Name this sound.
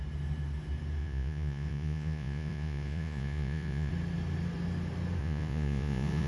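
diesel train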